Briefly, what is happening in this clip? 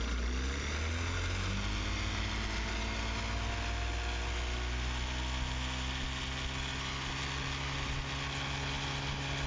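1956 Johnson Javelin 30 hp two-cylinder two-stroke outboard opening up.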